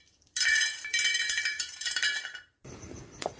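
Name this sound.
spices in pan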